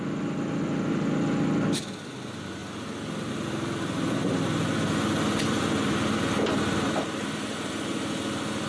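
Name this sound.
air compressor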